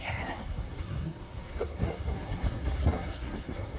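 Wind buffeting the microphone on the open deck of a moving ferry, an uneven low rumble of gusts throughout. A woman's voice is heard briefly at the start.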